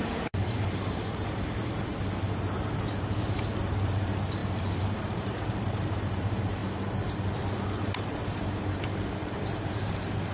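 Steady high-pitched chirring of insects in an alpine meadow over a faint low hum, broken by two sharp clicks about eight and ten seconds in.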